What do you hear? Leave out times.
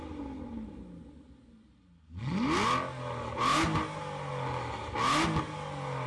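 Aston Martin Rapide S V12 through a Fi Exhaust valvetronic cat-back system, revved from idle in about nine quick throttle blips. Each rev rises sharply and falls back to idle.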